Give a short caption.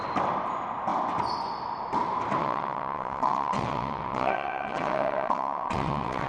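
Racquetball rally in an enclosed court: repeated sharp cracks of the ball off racquet strings and the walls and floor, each ringing in the hollow court. Short squeaks of rubber-soled shoes on the hardwood floor come between the hits.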